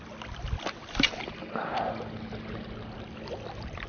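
Small waves lapping against a rocky lakeshore, with wind noise and a few sharp clicks, the strongest about a second in.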